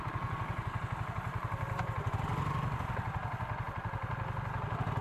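Motorcycle engine idling steadily, heard up close, an even, rapid pulsing.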